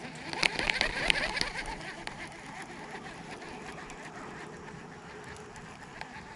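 Baitcasting reel being cranked: a whirring with rapid clicks about half a second in, lasting about a second, then only faint steady background.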